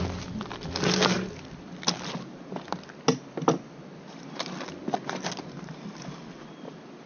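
Footsteps crunching and rustling on dry leaf litter and twigs: a handful of short, irregular steps over the first five or six seconds, then only faint outdoor background.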